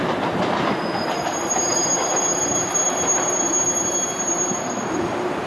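500 Series Shinkansen train running and pulling away into a tunnel: a steady rumble of wheels on rail, with faint knocks. From about half a second in, a high, steady squeal sounds over it for a few seconds.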